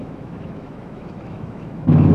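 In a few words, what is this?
vehicle engine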